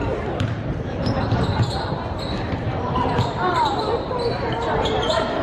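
Basketball dribbled on a hardwood gym floor, with shouts and chatter of players and spectators ringing around a large gym.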